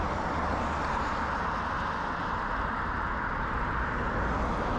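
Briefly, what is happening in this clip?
Steady city road traffic: cars and other motor vehicles passing close by, a continuous rumble and tyre noise.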